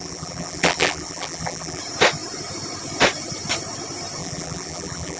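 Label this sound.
plastic cup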